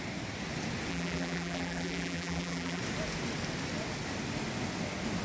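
Steady rush of a large waterfall, a constant even roar of falling water with no breaks.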